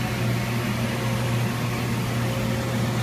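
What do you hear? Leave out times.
Steady low machine hum with an even hiss of water spraying against glass.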